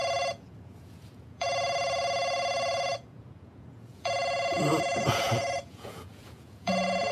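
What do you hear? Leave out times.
Samsung mobile phone ringing for an incoming call.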